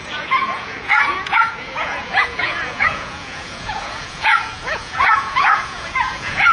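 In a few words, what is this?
dog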